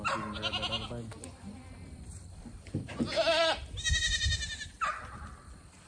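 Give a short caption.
Boer and Kiko goats bleating in the pen: about five wavering calls, one of them noticeably higher-pitched.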